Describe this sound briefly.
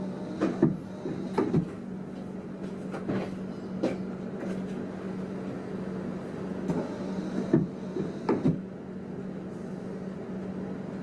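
Running noise inside a train driver's cab: a steady hum with irregular sharp clicks and knocks, several of them in quick pairs.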